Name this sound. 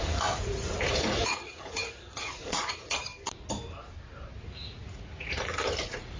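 pouring and spoon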